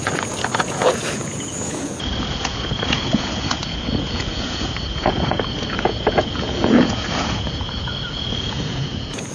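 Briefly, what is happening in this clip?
Macaque monkeys moving about in grass: soft rustling with scattered light pats and clicks over a steady high insect trill.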